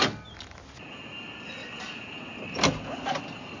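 A front door being opened: a sharp clack of the latch near the three-second mark, over a steady faint background hum.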